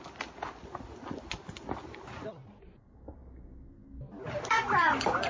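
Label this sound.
footsteps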